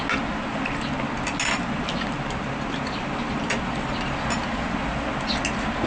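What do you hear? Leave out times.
A few sharp clicks of a metal fork against a ceramic plate while eating.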